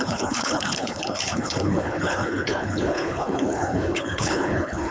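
Thin plastic wrapper of a face-mask packet crinkling and crackling as it is torn open and handled, in a run of irregular small crackles. Two loud sharp clicks come near the end.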